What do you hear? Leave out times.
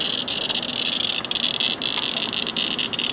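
Radiation Alert Inspector EXP Geiger counter clicking so fast that the counts run together into a steady high-pitched crackle, with a few louder clicks standing out. Its probe is held to a uranium ore sample carrying gummite and carnotite, and the count is running at about 5,000–6,000 counts per minute.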